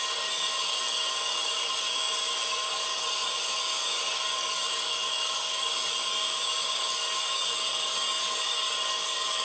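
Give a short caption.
A motor-driven machine running steadily: an even whine made of several steady tones over a hiss, with no change in pitch or level.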